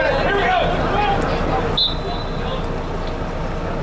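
Distant shouting voices from the field, then a single short, sharp blast of a referee's whistle about halfway through, over a steady open-air background hum.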